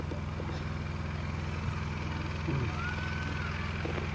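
A steady low hum, with a faint high tone that rises, holds and falls about two and a half seconds in.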